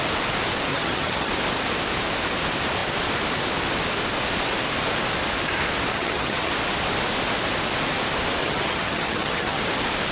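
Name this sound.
insect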